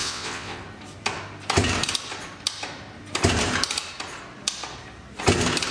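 Rotax hybrid engine in an ATC250R frame being kick-started with the choke on: four kicks, about one every two seconds, each a sudden clatter as the engine spins over and then fades. It does not settle into running.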